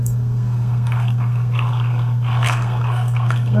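Soft, scratchy rustling close to the microphone, a few faint strokes of noise around the middle, over a steady low hum.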